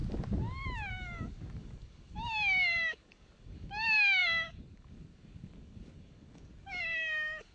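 Calico cat meowing loudly four times, each call under a second long, rising briefly and then falling in pitch.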